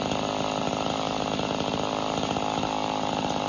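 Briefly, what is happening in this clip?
Ported Homelite Super XL Auto two-stroke chainsaw running steadily while cutting through firewood logs.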